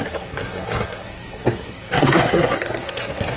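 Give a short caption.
Plastic snack bags rustling and crinkling as they are handled.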